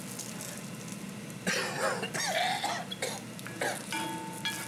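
Serrano peppers sizzling in hot oil in a cast-iron wok while a wooden spoon stirs them. A person coughs several times, loudest from a little under two seconds in.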